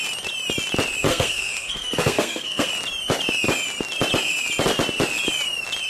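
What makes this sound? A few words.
fireworks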